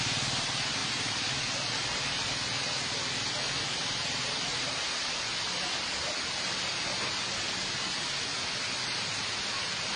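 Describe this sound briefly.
Steady heavy hiss of ash-laden rain pouring down on trees and a road during a volcanic eruption.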